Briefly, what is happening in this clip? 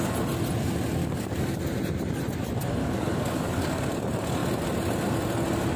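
Sonalika DI 35 tractor's three-cylinder diesel engine running steadily while driving along the road, heard from on board the tractor.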